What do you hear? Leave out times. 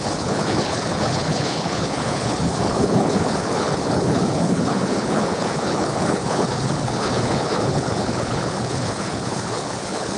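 Torrential thunderstorm rain with storm gusts: a steady, loud rush of heavy rain.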